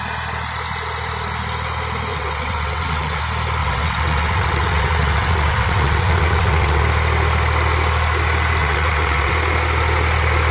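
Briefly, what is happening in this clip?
Powertrac 445 DS Plus tractor's diesel engine running steadily while it drives a rotavator through flooded mud. It grows louder as the tractor draws close.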